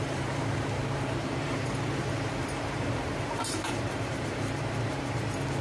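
A steady low hum with an even hiss over it, and two light metallic clinks close together about three and a half seconds in as the steel plate is handled.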